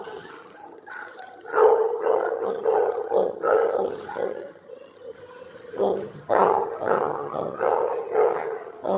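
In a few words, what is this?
dog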